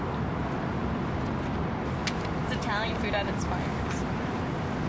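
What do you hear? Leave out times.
Steady low roar of an airliner cabin in flight, from the engines and the air rushing past.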